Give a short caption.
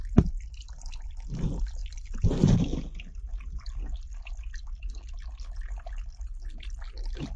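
Water dripping and trickling from a leaking plastic cistern tank, with a low rumble underneath. Later comes a run of about ten loud, hollow thunks as an empty IBC tote in its metal cage is tipped end over end across frozen ground.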